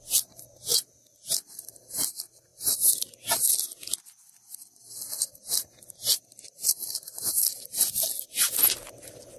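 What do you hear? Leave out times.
Glossy slime being pressed flat, stretched and folded by hand: irregular runs of sticky crackling and popping clicks.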